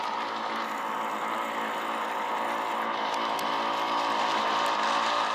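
Radio-controlled shovel-nose gas boat's two-stroke engine running steadily at part throttle as the boat planes across the water, getting slightly louder near the end.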